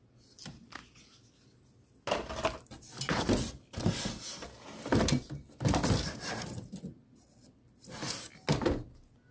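Glass wine bottles handled inside a cardboard shipping box with cardboard dividers: glass clinking and knocking against cardboard, in four bursts over several seconds.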